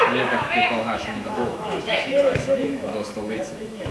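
Several people's voices talking and calling out, overlapping, with no clear words.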